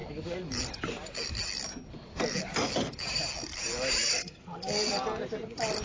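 Spinning reel being cranked in repeated short bursts as a light jigging rod is worked, the reel's gears turning and stopping again and again.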